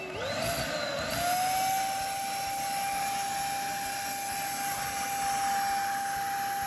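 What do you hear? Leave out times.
Beldray handheld vacuum cleaner running, its motor giving a steady high whine over the rush of air.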